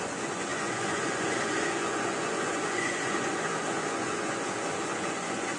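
Metal lathe running with its four-jaw chuck spinning, a steady machine noise, while the tool turns a taper on the end of a steel workpiece.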